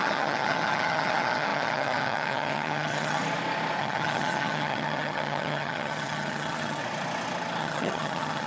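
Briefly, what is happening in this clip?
Vacuum pump truck running steadily, with a thin steady whine over the engine.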